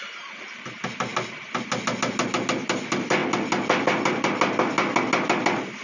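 Hammer blows on wooden framing as a wooden pigeon box is fixed in place: a few single strikes, then a fast, even run of about six blows a second for some four seconds that stops abruptly.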